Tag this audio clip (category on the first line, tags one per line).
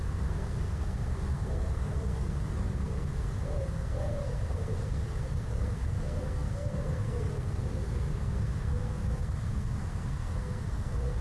Soundscapes > Nature
natural-soundscape
nature
meadow
raspberry-pi
field-recording
soundscape
phenological-recording
alice-holt-forest